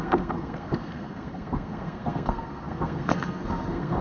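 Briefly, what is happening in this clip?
Steady rumble of road and wind noise picked up by a handlebar-mounted Cycliq bike camera on a moving bicycle.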